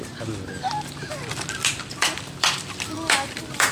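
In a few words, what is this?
puppy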